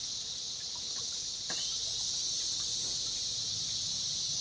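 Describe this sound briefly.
A chorus of Brood X periodical cicadas buzzing in the trees: a steady, unbroken high drone, with a few faint short chirps over it.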